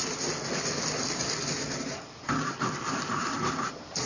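Round bristle blending brush (a color duster) scrubbing ink onto paper over a stencil: a faint, fast scratchy brushing that stops briefly about two and a half seconds in and again near the end.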